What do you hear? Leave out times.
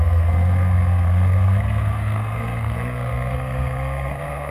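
Snowmobile engine running hard at speed, its revs rising and falling as the throttle is worked.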